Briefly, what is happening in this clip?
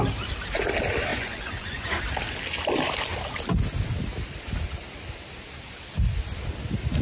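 Water splashing as a small largemouth bass is reeled to the boat and swung aboard.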